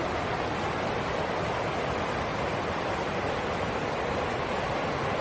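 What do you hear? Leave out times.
Shallow stream rushing over rocks and small cascades: a steady, even rush of white water.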